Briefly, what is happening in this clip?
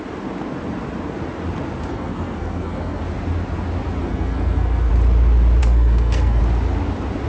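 Running electric stand fans blowing air into the microphone.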